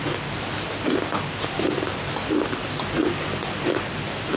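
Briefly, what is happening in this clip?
A person biting and chewing food right at a microphone.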